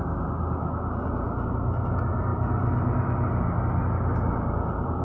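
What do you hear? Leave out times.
Steady low rumble of a moving road vehicle heard from inside the cabin: engine drone and road noise, its pitch shifting a little as the vehicle drives on.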